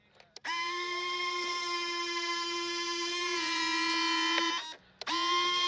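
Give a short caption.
Electric retractable landing gear of a Freewing JAS-39 Gripen 80 mm EDF jet being cycled.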